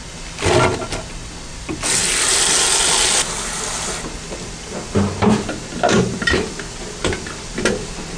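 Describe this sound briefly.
Electric blender grinding peeled garlic in a stainless steel jar.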